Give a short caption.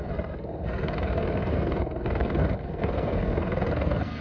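Mi-28N attack helicopter flying past low overhead.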